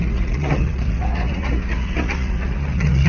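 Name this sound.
vehicle engine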